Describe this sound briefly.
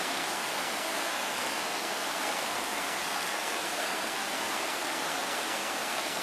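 Steady rush of flowing river water, an even hiss with no single splashes or other events standing out.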